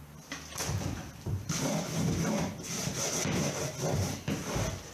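A cloth soaked in alcohol rubbed hard back and forth over a wooden picture frame, making repeated rough scrubbing strokes that begin about a second in. The rubbing strips the frame's waxy surface so that paint will grip.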